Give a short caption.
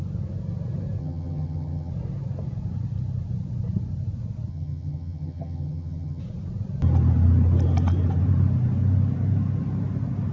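A steady low rumble of background noise.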